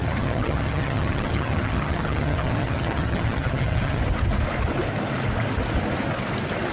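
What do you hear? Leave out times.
Wood fire crackling with scattered sharp pops over a steady rushing hiss, as the fire heats a river stone with a steak on it.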